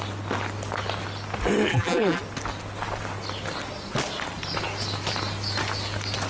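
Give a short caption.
Footsteps walking on a gravel track.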